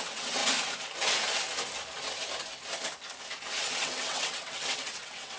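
Parchment baking paper crinkling and rustling in irregular crackles as it is pressed and folded into a metal baking tin.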